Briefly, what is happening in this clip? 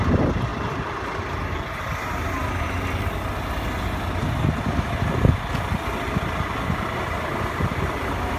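Mobile crane's diesel engine running steadily while it holds a steel beam, with a few short knocks scattered through.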